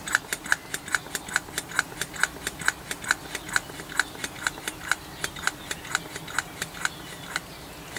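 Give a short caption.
Hand-squeezed vacuum pump clicking in quick, even strokes, in three runs separated by pauses, as it pumps the air out of a sealed glass jar.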